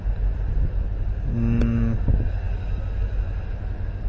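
A man's held hesitation hum, one steady low 'mmm' lasting under a second about one and a half seconds in, over a constant low electrical hum from the recording.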